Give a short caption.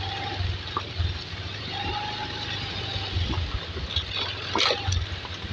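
Footsteps on a gravel dirt track over the steady low drone of a distant engine.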